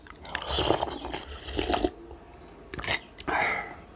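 A person eating close to the microphone: several short wet chewing and slurping sounds, with a sharp click about three seconds in.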